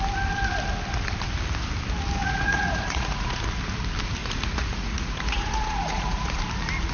Warburg Nature Reserve, Bix Oxon - Tawney Owls in the gentle Rain
I've been able to spend a wonderful lockdown daily exercise walk at this nature reserve close to my home over the last year (lucky me). Frequent visits have been accompanied by aeroplanes, other visitors, cars arriving and leaving and other Androphony. Last night it was gently raining and the Owls performed in a way that sounded more like an orchestra, got to say, being in that place for a couple of hours each day in silence has helped me big time mentally with the C19 effect of lockdown. Pluggies into a Tascam with handmade hard foam add-ons.